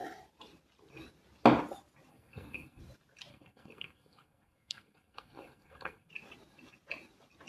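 A person sipping from a glass and then chewing pizza crust close to the microphone, with small irregular crunchy and wet mouth sounds. A single short knock, the loudest sound, comes a little under two seconds in.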